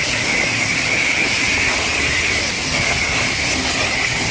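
High-pressure washer wand spraying water onto a muddy dirt bike: a loud, steady hiss of the jet with a strong high tone in it.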